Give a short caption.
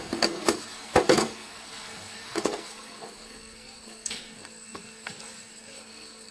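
Metal ball valves clinking and clunking as they are handled and set into the holders of a conveyor, in clusters of sharp knocks, over the steady hum of the marking line with a faint high whine.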